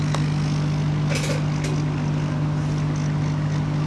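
Hot air rework gun blowing onto a phone circuit board, a steady fan hum with rushing air, as it heats the board to desolder a SIM card connector.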